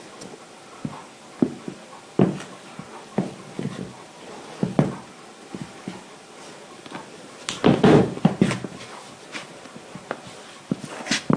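Sneaker soles shifting and stepping on a hardwood floor: scattered light knocks and scuffs, with a louder cluster of scuffing knocks about seven and a half seconds in.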